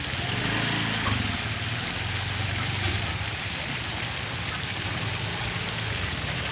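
Duck deep-frying in a big pot of oil, a steady bubbling sizzle.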